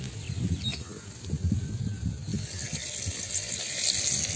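Outdoor background noise with a few short bird chirps in the first second and a hiss that swells about halfway through.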